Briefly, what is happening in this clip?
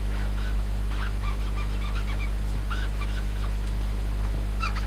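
Felt-tip marker squeaking on paper in quick short shading strokes, coming in several spells with brief pauses between. A steady low hum runs underneath.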